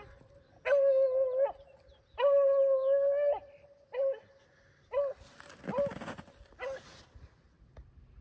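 Beagle baying on a rabbit hunt: two long, drawn-out bays, then four short, choppy yelps. A brief rustle or gust of noise comes about five and a half seconds in.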